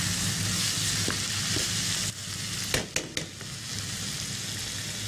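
Minced meat and onions frying in oil in a nonstick wok, a steady sizzle as a spatula stirs them. The sizzle eases a little partway through, and the spatula clacks against the pan three times in quick succession.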